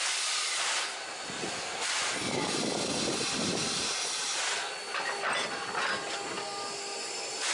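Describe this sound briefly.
JNR Class C11 steam locomotive hissing loudly as it lets off steam.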